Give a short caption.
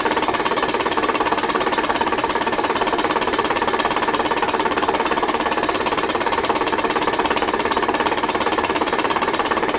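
Wilesco H110 model Stirling hot-air engine running steadily at speed, a fast, even mechanical rattle from its piston, connecting rods and flywheel.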